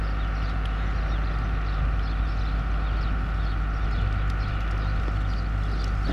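Outdoor background noise with a steady low hum, faint scattered ticks throughout, and a single short knock near the end.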